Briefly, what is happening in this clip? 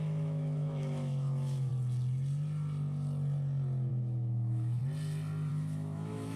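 Jet sprint boat engine running hard, loud and continuous.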